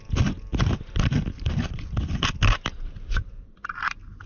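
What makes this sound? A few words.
footsteps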